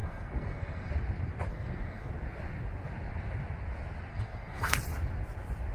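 A 60-inch Dyneema shepherd's sling being cast with a molded golf ball: one sharp crack as it releases, about four and a half seconds in. Steady wind rumble on the microphone runs underneath.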